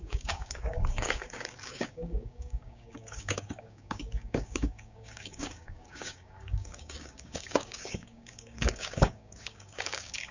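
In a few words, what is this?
plastic wrapping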